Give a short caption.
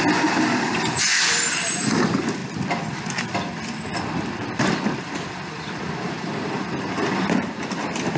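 CNG Mack/McNeilus rear-loader garbage truck collecting recycling.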